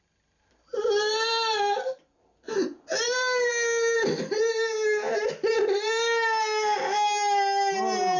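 A loud, wailing cry at a steady pitch. After a short silence it comes as a call of about a second and a brief second call, then from about three seconds in as a long, nearly unbroken wail.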